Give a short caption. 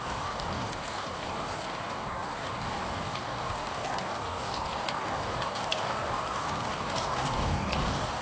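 Small pond fountain splashing steadily: a continuous rush of falling water flecked with fine droplet patter.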